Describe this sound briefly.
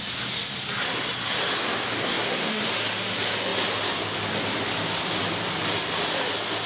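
Garden hose spray nozzle spraying a steady stream of water onto a car's paintwork, rinsing the wash shampoo off the body panels.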